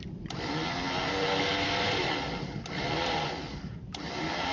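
Newly installed 9,000-pound electric winch running under its corded remote, the motor whining and changing pitch as it turns the cable drum. It stops and restarts twice, with a click at each switch.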